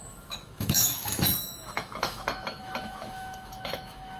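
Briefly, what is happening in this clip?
Steel tools on a Stihl 440 chainsaw's magnesium flywheel.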